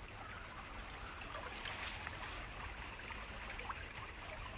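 Steady high-pitched chorus of insects, an unbroken drone.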